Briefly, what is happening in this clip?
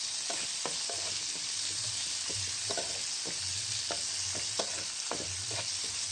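Sliced onions frying in hot mustard oil, a steady sizzle, while a metal spatula stirs them and clacks and scrapes irregularly against the metal pan. The onions are being fried towards golden brown.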